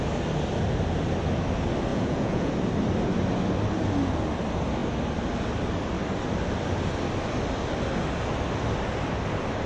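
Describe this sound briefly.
Steady rush of road traffic passing through an intersection: car tyres and engines.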